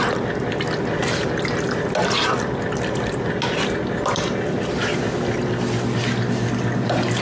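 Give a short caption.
A black spoon stirring penne in thick tomato sauce in a dark pan: soft wet squelching with a few scattered clicks of the spoon against the pan.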